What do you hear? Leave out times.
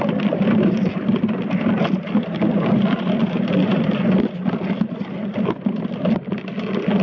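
Steady, muffled underwater rumble and hiss picked up by a submerged camera, with many faint scattered ticks.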